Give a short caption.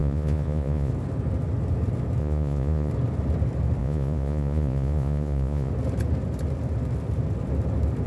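Steady driving noise heard from inside a car: engine hum and tyres on a wet road surface.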